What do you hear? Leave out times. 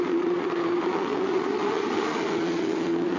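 Several dirt-track race trucks' engines running hard together at racing speed, a loud, steady drone from more than one engine, the pitches wavering slightly.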